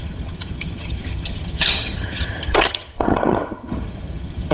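Hook knife slitting and peeling the plastic jacket off a yellow 12/2 electrical cable: a few short, sharp scrapes and snaps, the loudest a little before two seconds in and around three seconds in.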